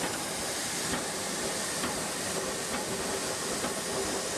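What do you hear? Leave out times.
Power punch press running continuously, stamping parts from steel strip: a loud, steady clatter of rapid strokes with a hiss over it.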